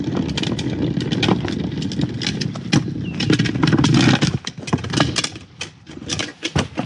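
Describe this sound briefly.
Wheeled plastic trash bin rolled over pavement.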